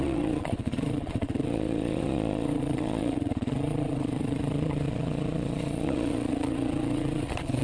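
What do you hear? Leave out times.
Dirt bike engine running under load on a muddy climb, its pitch rising and falling with the throttle.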